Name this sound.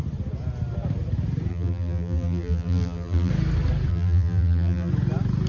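crowd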